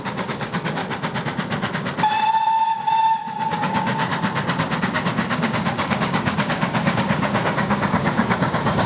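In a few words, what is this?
steam locomotive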